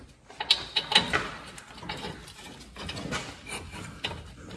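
Front brake caliper bracket, loaded with pads, being slid over the rotor and fitted onto the steering knuckle: scattered light metal clicks and scrapes, the loudest about a second in.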